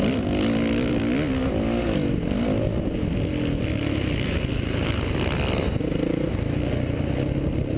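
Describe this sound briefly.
Dirt bike engine ridden hard on a motocross track, its pitch climbing and dropping over and over as the rider accelerates, shifts and backs off for corners and jumps.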